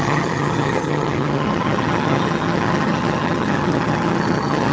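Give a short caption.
Peterbilt 379 semi truck's diesel engine running as the truck maneuvers with its trailer, its speed shifting up and down.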